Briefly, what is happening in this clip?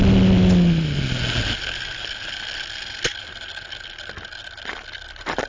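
Blade 130X electric RC helicopter's motor and rotor winding down after landing.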